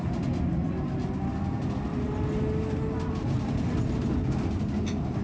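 Caio Millenium BRT trolleybus on a Scania K270UB chassis standing still with a steady low hum. A fainter tone rises slowly in pitch over a few seconds, and there is one short click near the end.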